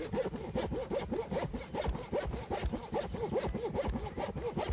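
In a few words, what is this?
hand saw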